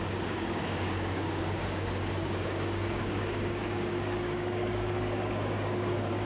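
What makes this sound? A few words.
truck engine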